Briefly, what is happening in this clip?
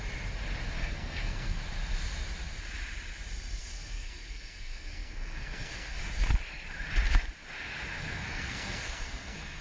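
Wakeboard skimming across the water with rushing spray, under steady wind buffeting the action camera's microphone.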